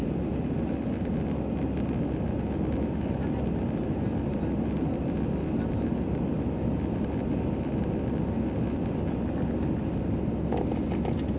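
Steady engine and rushing-air noise inside an Airbus A320's cabin during the climb-out just after takeoff.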